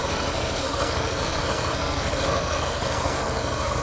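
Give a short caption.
Engine of a small ride-on rice reaper running steadily as the machine cuts through standing rice.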